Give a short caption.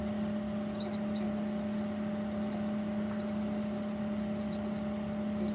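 A steady machine hum with a strong low tone and a fainter higher one over a hiss, with faint scattered ticks throughout.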